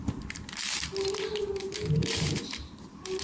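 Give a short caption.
Plastic layers of a stickerless 3x3 Rubik's cube being turned by hand, a run of quick rattling clicks in short bursts.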